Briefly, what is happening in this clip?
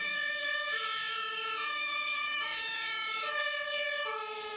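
Two-tone sirens (Martinhorn) on German fire engines, each sounding a steady high-low alternation.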